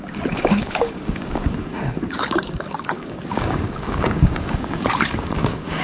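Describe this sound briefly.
Irregular sloshing and splashing of river water, in uneven surges.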